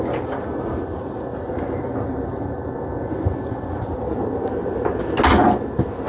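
Norcold refrigerator door shut with a single sudden thump about five and a half seconds in, over a faint steady hum.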